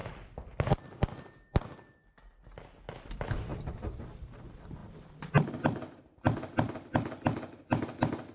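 Handgun shots fired in quick succession during a USPSA stage: a few shots in the first two seconds, a pause of about three seconds, then a rapid string of a dozen or so shots, several a second, from about five and a half seconds in.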